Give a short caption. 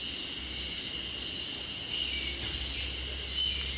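Steady high-pitched drone of insects singing.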